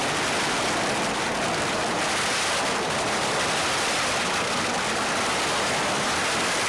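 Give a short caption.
Long string of firecrackers going off without a break: a dense, very loud crackle.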